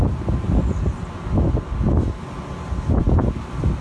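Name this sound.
wind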